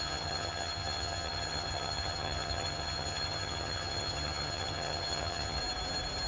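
2TE116 diesel locomotive working as it approaches under power: a steady high-pitched whine from the engine over a low rumble.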